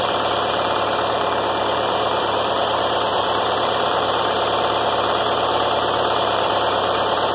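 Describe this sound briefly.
John Deere 310B backhoe's engine idling steadily.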